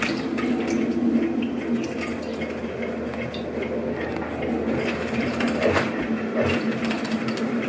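House sparrow bathing in a shallow bowl of water in a stainless steel sink: irregular small splashes and light ticks of droplets on the metal, busiest about five and a half to six and a half seconds in, over a steady low hum.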